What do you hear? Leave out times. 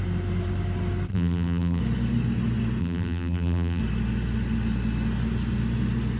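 Boom truck's diesel engine running.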